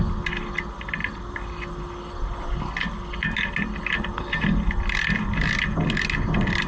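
Wrenches working on steel hydraulic hose fittings as they are given their final tightening: irregular light metal clicks and ticks, coming more often in the second half.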